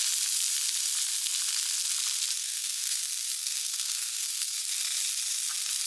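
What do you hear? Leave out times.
Broccoli sizzling and steaming in a cast iron skillet with a little water added, a steady crackling hiss.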